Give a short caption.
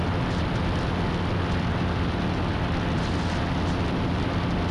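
Steady drone of a Grumman Tiger's four-cylinder Lycoming engine and propeller in cruise flight, with a constant low hum under heavy wind rush on an under-wing GoPro.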